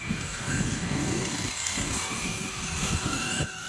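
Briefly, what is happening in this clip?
Radio-controlled model helicopter spooling up.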